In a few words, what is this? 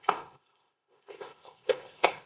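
ladle and pan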